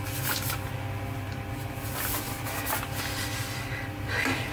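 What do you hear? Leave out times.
A handful of short knocks and clinks as a slow cooker's glass lid and a plastic spatula are handled and set down on a stainless-steel counter, over a steady low hum.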